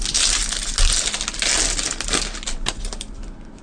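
Foil trading-card pack crinkling as it is torn open by hand, with the sharpest crackle about a second in, then fading after about three seconds.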